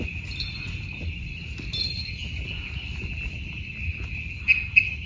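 Night insects chirring in a steady high-pitched drone, over a low rumble, with a few short knocks near the end.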